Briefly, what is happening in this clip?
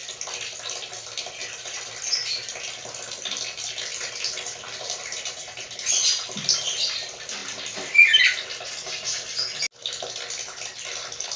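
Black-capped lory giving a few cat-like mewing calls.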